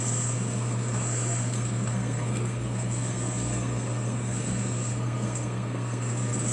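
ASRw-01 hot-air sample coffee roaster running mid-roast: a steady hum from its fan and heater with an even hiss of moving air.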